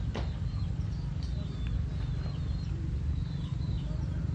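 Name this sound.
knife chopping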